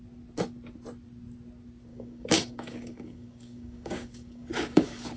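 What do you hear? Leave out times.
Scissors cutting open packaging: a string of separate snips and crinkles.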